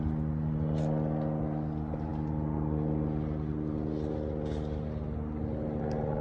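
A motor running steadily at one even pitch, a constant mechanical hum, with a few faint clicks over it.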